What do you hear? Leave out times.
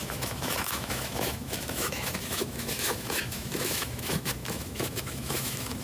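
Cotton Ankara fabric rustling and crinkling as it is handled, with brief tearing as a cut-out flower motif is pulled free of the cloth.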